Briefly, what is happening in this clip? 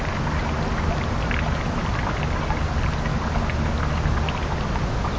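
Suikinkutsu: faint, irregular ringing drips of water falling into a buried upturned jar beneath a stone basin, over a steady low rumble.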